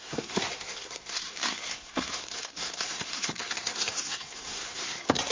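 Head of green cabbage handled and cut with a chef's knife on a plastic cutting board: leaves crinkling and tearing in irregular crackles, with a louder knock near the end.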